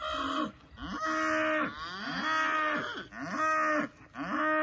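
A herd of cattle mooing close by, one call after another: about five moos, each under a second long, rising at the start and dropping at the end, some overlapping.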